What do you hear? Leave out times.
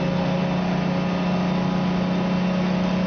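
1994 New Flyer D40 bus's Detroit Diesel 6V92TA two-stroke V6 diesel under way, heard from inside the passenger cabin.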